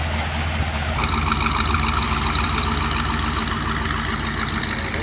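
A 1950s Ford Thunderbird's V8 engine running steadily as the car pulls away and drives off, growing slightly fainter toward the end.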